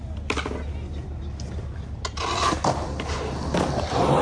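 Skateboard on concrete: a few sharp clacks of the board, the loudest about two and a half seconds in, then the wheels rolling over the concrete for the last second.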